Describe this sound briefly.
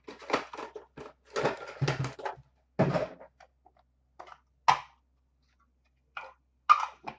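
Plastic shrink wrap being torn and crinkled off a trading-card box.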